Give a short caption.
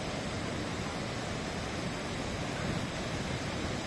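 Floodwater swollen by heavy rain rushing and churning down a river channel past a dam, a loud, steady rushing of water.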